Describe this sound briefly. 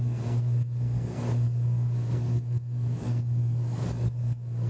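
Cessna 402's twin piston engines droning steadily, heard from inside the cockpit on final approach.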